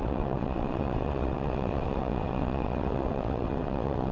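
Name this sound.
wind noise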